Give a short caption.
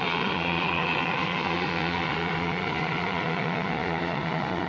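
Twin turboprop engines of an Indian Air Force Dornier 228 running as the plane taxis.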